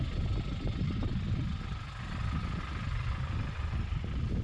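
Land Rover Defender's engine running at low revs as the 4x4 drives slowly past close by on wet grass, a steady low rumble.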